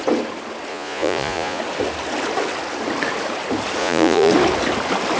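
River current splashing and lapping around a drift boat as it is rowed close past a boulder into a back eddy, louder about three and a half seconds in where the water piles against the rock beside the hull.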